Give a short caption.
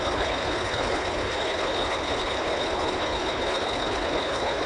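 Drilling rig machinery running: a loud, steady mechanical noise with a constant high whine over it.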